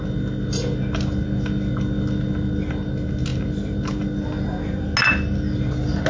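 A spoon scraping and tapping cream out of a cup into a stainless steel mixing bowl, with light clinks and a louder scrape about four and a half seconds in, over a steady low hum.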